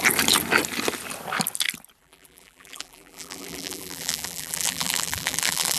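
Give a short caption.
Close-miked mouth sounds of chewing a mouthful of rice with soy-marinated raw crab (ganjang-gejang): dense, wet clicks and crunches.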